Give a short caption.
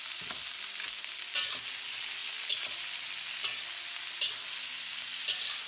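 Long beans sizzling as they stir-fry in a metal wok.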